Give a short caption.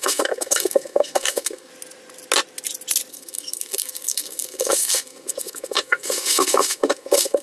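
Chef's knife chopping onion on a plastic cutting board.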